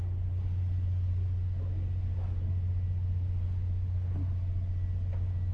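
Hangkai 12 hp outboard motor running steadily, a constant deep drone.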